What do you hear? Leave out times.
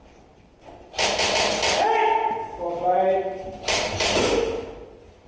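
Airsoft M4 electric rifle shooting: a few single shots.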